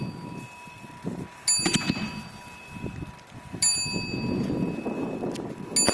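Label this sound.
fireworks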